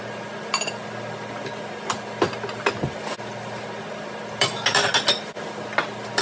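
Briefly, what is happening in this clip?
Porcelain plates and glass dishes clinking and clattering as they are lifted and set down on a table crowded with stacked dinnerware. A few single light knocks come first.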